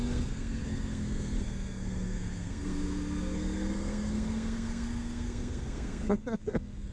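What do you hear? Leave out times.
Triumph Tiger's three-cylinder engine running at road speed through bends.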